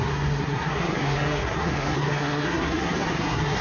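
A boat's engine running steadily at trolling speed, with water rushing past the hull and wind on the microphone. The boat is kept moving while a hooked fish is fought.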